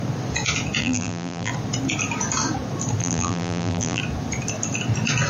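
Computer keyboard typing: faint, irregular runs of key clicks.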